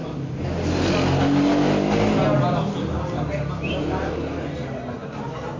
Kallidromiou road, Athen - street cafe ambience
friendly cafe in Kallidromiou road, on a Saturday early afternoon. 2nd visit here, for a greek coffee.
(Sony PCM D50)
Athina, Greece